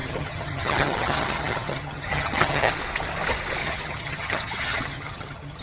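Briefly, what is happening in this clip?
White rhinoceros rolling in a shallow mud wallow: wet mud sloshing and splashing in irregular bursts, with wind rumbling on the microphone.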